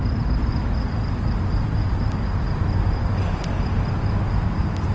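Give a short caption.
Insects trilling steadily at a high pitch, with a low, uneven wind rumble on the microphone. Faint breaths through the mouth come and go during a slow breathing exercise.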